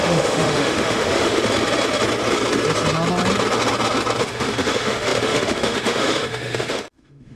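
Baratza Encore conical burr coffee grinder running steadily as it grinds whole coffee beans, then cutting off suddenly near the end.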